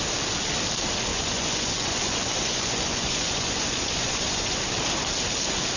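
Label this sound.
rain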